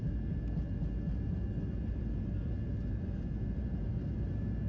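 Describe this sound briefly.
Boeing 737-700's CFM56-7B turbofan engines at takeoff power during the takeoff roll, heard from inside the cabin.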